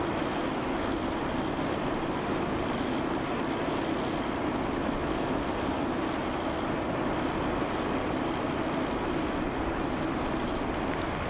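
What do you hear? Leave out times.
Fire engines running steadily, their pumps feeding hose and master streams: a constant mechanical din.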